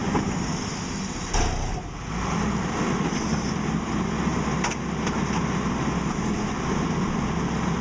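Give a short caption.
Garbage truck's diesel engine running steadily as the hydraulics drive the rear cart tippers of a Heil PowerTrak rear loader, dumping trash carts into the hopper.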